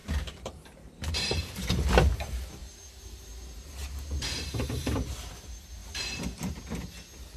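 Irregular clunks and rattles with bursts of low rumble, as someone moves about in a bulldozer's cab and handles its door.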